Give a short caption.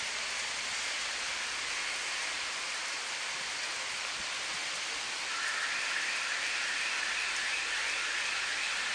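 Heavy rain falling on trees, parked cars and the street: a steady hiss.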